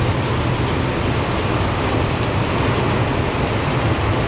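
Heavy rain and high wind of a severe thunderstorm: a loud, steady wash of noise with a deep low rumble.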